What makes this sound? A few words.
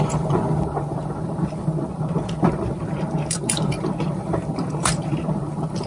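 cat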